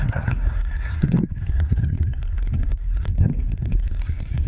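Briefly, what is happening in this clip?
A waterproof camera recording underwater in a swimming pool: a dull, steady low rumble of water against the housing, with scattered knocks and clicks and a faint steady whine.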